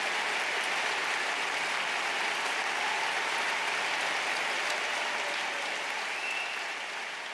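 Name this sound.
audience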